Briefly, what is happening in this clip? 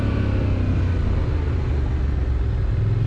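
Yamaha Ténéré 700's parallel-twin engine with an Akrapovič exhaust, running under way, its pitch climbing and dropping several times as the rider accelerates, eases off and shifts gears.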